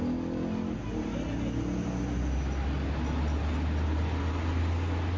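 Road traffic, with a vehicle engine running steadily close by as a low hum from about a second in.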